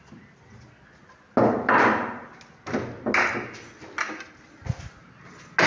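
About half a dozen sharp knocks or bangs in a small room, each ringing out briefly, with a duller thud among them and a louder cluster near the end.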